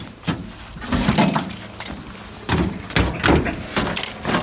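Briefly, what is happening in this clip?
Irregular metal clanks and rattles as a pair of caster-wheeled vehicle dollies are lifted out of a pickup bed and carried, about a dozen knocks.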